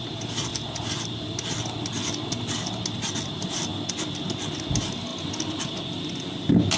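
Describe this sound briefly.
Metal Y-shaped vegetable peeler scraping down a raw sweet potato in short, quick strokes, taking the skin off in strips.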